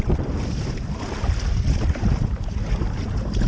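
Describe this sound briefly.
Wind buffeting the kayak-mounted microphone over water splashing and slapping against a kayak hull as it is paddled through choppy sea.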